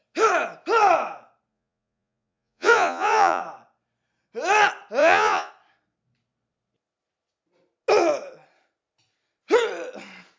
Sound effects > Human sounds and actions
Henchman #6 Fight Vocalizations
Send us what you use it in! We'd love to see your work. Check it out here!
Henchman, gasp, enemy, punch, goon, fighting, combat, thug